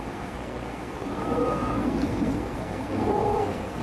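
A tabby mother cat faintly purring while she nurses her kitten.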